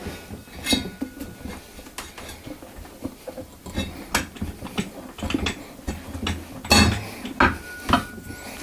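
Metal clanks and knocks from prying a small tire off its rim on a mini tire changer, with its steel mounting/dismounting bar. The loudest clank comes about six and a half seconds in, followed by a few more sharp knocks.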